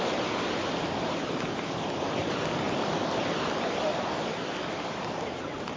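Small waves breaking and washing up onto a sandy beach: a steady rush of surf.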